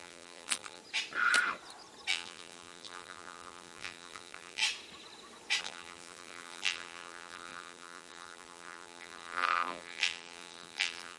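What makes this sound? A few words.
leopard cub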